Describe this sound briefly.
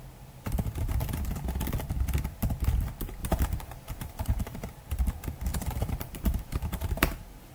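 Typing on a computer keyboard: irregular runs of key clicks broken by short pauses.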